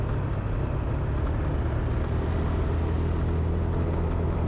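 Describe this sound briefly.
Vehicle engine and road noise, a steady low drone that holds even throughout.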